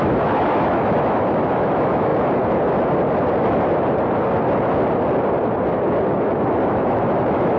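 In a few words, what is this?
wind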